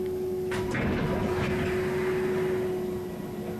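Ride noise inside a VDL Citea SLE-129 Electric bus on the move: a steady hum under road noise, a sudden knock about a second in followed by a rush of noise that fades over a couple of seconds, and another knock right at the end.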